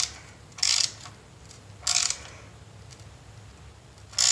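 Ratchet head of a torque wrench ratcheting in four short strokes, spaced unevenly, as oil pan bolts are run down toward 60 inch-pounds.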